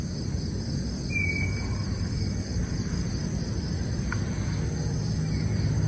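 Steady, high-pitched chorus of crickets and other night insects, over a low rumble that grows louder near the end. A short, slightly falling chirp comes about a second in, and a single faint click about four seconds in.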